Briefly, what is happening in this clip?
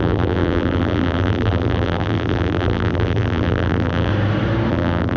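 A pack of MotoGP racing motorcycles' 1000 cc four-cylinder engines going past at race speed. It is a steady, loud wall of overlapping engine notes, each rising and falling in pitch as the bikes rev and change gear.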